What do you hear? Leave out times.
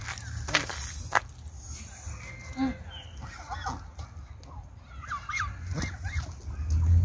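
A few scattered short calls from Canada geese over a steady low rumble of wind.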